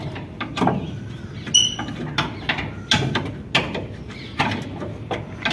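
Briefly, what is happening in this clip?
Spanner clinking against nuts and bolts as the nuts are worked loose: irregular metallic clicks and taps, some louder knocks among them.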